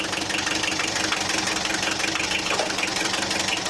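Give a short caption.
Tractor engine running steadily with a fast, even clatter at idle.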